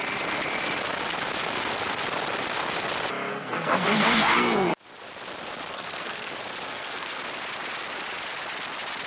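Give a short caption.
Motorcycle engine running in several edited takes: a low steady idle.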